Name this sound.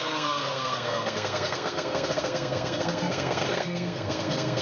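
motorcycle engine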